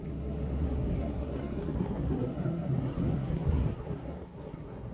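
Motorbike engine running during a ride, with wind and road noise on the microphone; it eases off slightly about four seconds in.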